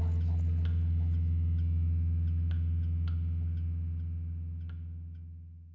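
A steady low droning hum with a few sharp, scattered ticks, fading out over the last couple of seconds.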